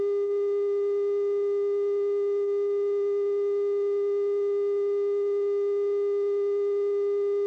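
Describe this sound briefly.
Steady 420 Hz broadcast test tone sent with color bars while a TV station is off the air after sign-off: one unbroken pitch at a constant level, with faint higher overtones.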